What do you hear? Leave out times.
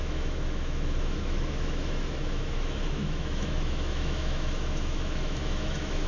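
Truck's diesel engine running steadily, a constant low drone heard from inside the cab.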